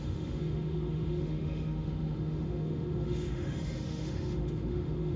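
Airbus A320-216's CFM56 engines idling during taxi, heard inside the cabin over the wing: a steady loud rumble with a constant low drone.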